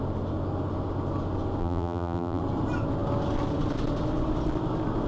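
Mercedes-Benz Citaro city bus engine idling steadily at a stop, a loud, even hum heard from just behind the bus.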